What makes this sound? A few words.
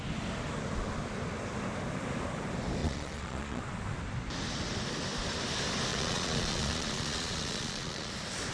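waves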